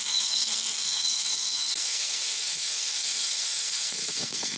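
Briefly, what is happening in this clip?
Angle grinder with a cut-off disc cutting steel square tubing.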